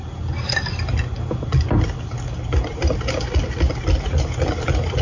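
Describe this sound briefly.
Wire whisk beating thick clafoutis batter in a glass bowl: a rapid, irregular run of light ticks as the wires strike the glass, over a steady low hum.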